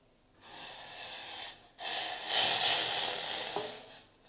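Hot water poured in a stream from a steel pan into a steel bowl of rice flour. The pour breaks briefly about one and a half seconds in, is loudest in its second half, and trails off near the end. Two light knocks come just before it.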